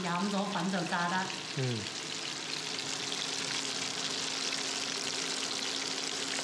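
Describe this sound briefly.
Flour-coated chicken wings deep-frying in hot oil: a steady, dense crackling sizzle.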